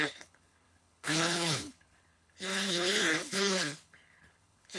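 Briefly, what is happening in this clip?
A person blowing a stuffy, allergy-congested nose into a tissue.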